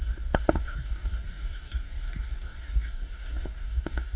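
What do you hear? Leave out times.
Low wind rumble on a handheld GoPro's microphone.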